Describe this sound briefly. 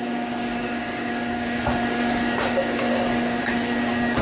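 Steady electrical machine hum, with a handful of sharp knocks and clinks of metal tools on the cylinder head.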